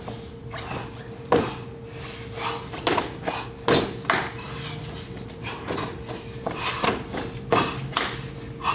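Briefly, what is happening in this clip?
Martial artist performing an empty-hand form.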